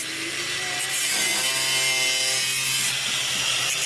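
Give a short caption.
Angle grinder cutting metal, running continuously with a hissing, whining sound whose pitch shifts as the disc is pressed in.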